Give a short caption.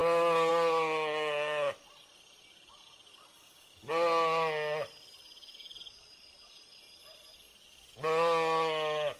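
Sheep bleating.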